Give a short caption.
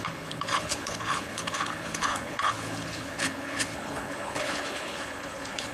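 A spoon stirring and scraping chili-garlic dipping sauce in a wooden mortar.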